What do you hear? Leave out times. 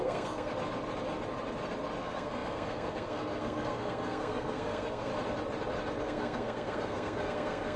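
Small metal lathe running steadily, machining a forged hook blank held in its chuck, a constant mechanical hum with steady tones.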